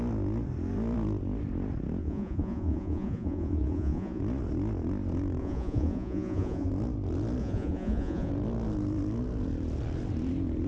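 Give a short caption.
Husqvarna motocross bike's engine revving hard, its pitch rising and falling over and over as the rider opens and shuts the throttle through the ruts and shifts gears.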